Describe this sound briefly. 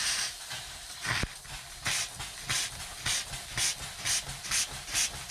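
Small horizontal stationary steam engine starting up with its cylinder drains open.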